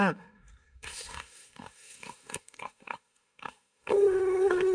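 A cow's moo ends with a falling pitch at the very start, then about three seconds of quiet, short animal grunts at irregular intervals. About four seconds in, a loud, long, steady whale call begins.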